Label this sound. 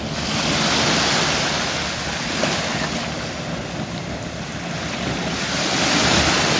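ocean waves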